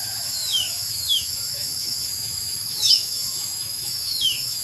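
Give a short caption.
Outdoor ambience.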